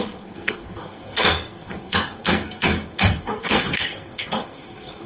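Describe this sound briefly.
Handling noise from a small die-cast toy car turned over in the fingers close to the microphone.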